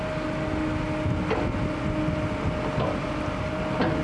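Water spilling from the open end of an exposed road culvert pipe onto gravel, under a steady engine hum and wind buffeting the microphone. Three sharp knocks cut through, about one and a half seconds in, at about three seconds, and about four seconds in.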